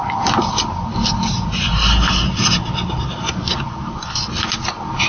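Square sheet of origami paper being pressed and creased by fingertips on a tabletop: faint rubbing and crinkling, with a sharper paper tick near the end.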